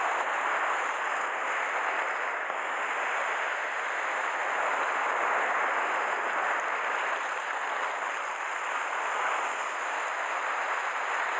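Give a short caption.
Sea surf surging and washing against a rock ledge: a steady rushing noise that swells and eases with the waves.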